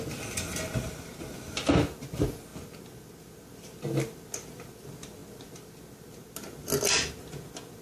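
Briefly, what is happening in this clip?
Scattered clicks and knocks of a corrugated flexible P-trap and its plastic coupling being handled and fitted onto a garbage disposal's discharge outlet.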